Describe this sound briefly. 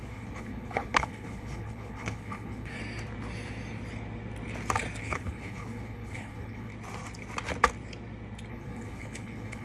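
Eating and table-handling noises: a few scattered sharp clicks and taps in small clusters from a napkin and a cardboard burger box being handled between bites.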